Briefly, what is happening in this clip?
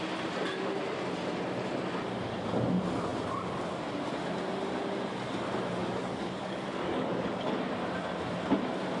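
Demolition excavators with hydraulic crusher jaws, a Liebherr 954 among them, breaking up reinforced concrete: a steady din of crunching concrete, clanking steel and falling rubble.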